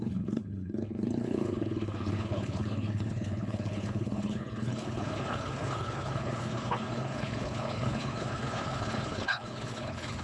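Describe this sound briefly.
Motorcycle engine running steadily under riding, with road and wind noise on the microphone.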